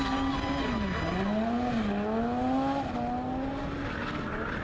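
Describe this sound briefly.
A BMW E30's engine held at high revs while the car spins.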